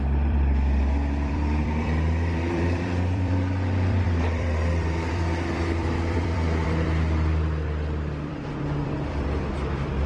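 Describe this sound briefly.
New Holland T6050 tractor's diesel engine pulling a trailer loaded with straw bales as it approaches and passes close by, getting steadily louder. The engine note rises and falls with the throttle.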